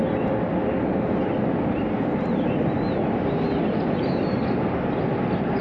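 A steady rushing noise, with small birds chirping faintly over it in repeated short chirps.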